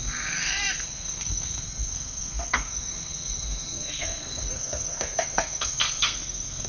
Parque Nacional Natural Amacayacu, Amazonas, Colombia - Pájaro Arrendajo
Este pájaro imita a otras aves, ranas y hasta machete afilando
20 August, ~18:00